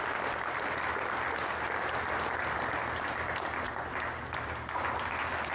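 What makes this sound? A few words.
crowd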